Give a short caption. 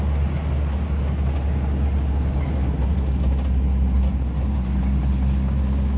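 Car engine and road noise heard from inside the cabin while driving: a steady low drone.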